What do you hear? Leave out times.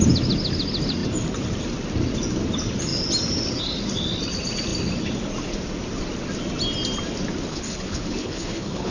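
Steady rain with thunder rumbling low.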